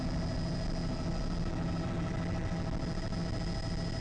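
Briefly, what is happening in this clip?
Bell 206 JetRanger's Allison 250 turboshaft engine and main rotor heard loud from inside the cabin during takeoff and climb. A steady high turbine whine sits over a low rotor drone.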